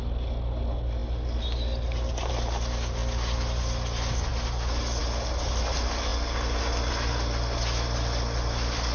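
Garden hose spray nozzle turned on about one and a half seconds in, spraying a steady hiss of water onto potted plants. A steady low hum runs underneath.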